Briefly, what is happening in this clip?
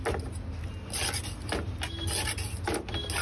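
Metal utensils clinking and scraping in quick, irregular strokes as paneer tikka is tossed and plated, over a steady low rumble of street traffic.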